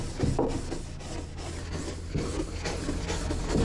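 Felt board duster rubbing across a whiteboard in repeated wiping strokes as the writing is erased, with two louder bumps, about half a second in and near the end.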